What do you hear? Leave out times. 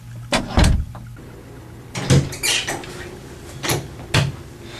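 A door being handled: a string of knocks and thumps as the knob is worked and the door opens and closes.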